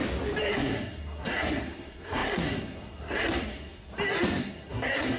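Gloved Muay Thai strikes landing in a steady rhythm, about one a second. Each thud comes with a short grunting exhalation from the fighter.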